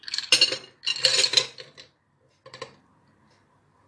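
Ice cubes dropped by hand onto a glass plate, clattering and clinking against the glass in two bursts about a second long each. A brief clink follows near three seconds in.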